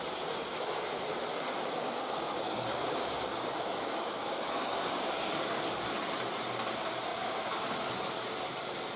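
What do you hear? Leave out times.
Postwar Lionel model trains, a steam turbine locomotive among them, running steadily around the track: a continuous whir of electric motors and gears with the wheels rumbling along the metal rails.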